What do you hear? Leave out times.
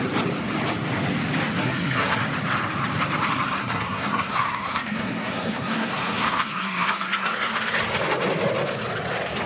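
Blue Angels F/A-18 Hornet jets flying a low display pass, a loud steady jet roar.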